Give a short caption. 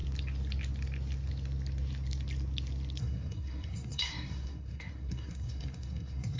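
A litter of month-old puppies lapping and slurping soft wet mash from a metal bowl: a steady patter of small wet clicks over a steady low hum, broken by a few sharp knocks.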